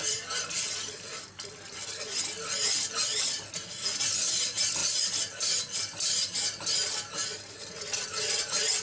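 Wire whisk stirring milk and sugar in a non-stick saucepan: a quick, continuous stream of scrapes and clicks as the whisk wires rub and tap against the bottom and sides of the pan.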